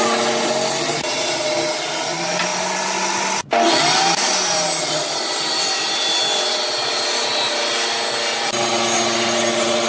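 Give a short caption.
Benchtop table saw ripping a wooden board along its fence: the motor and blade run steadily under load with a continuous cutting hiss.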